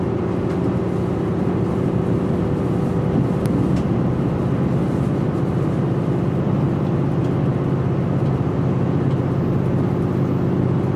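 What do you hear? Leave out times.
Steady running noise inside a KiHa 261 series diesel railcar at speed: the drone of its diesel engine with a steady hum, over the rumble of wheels on rail.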